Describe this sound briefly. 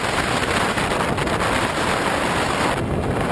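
Steady rush of airflow over the onboard camera's microphone on an RC model aircraft in flight, with no clear motor tone.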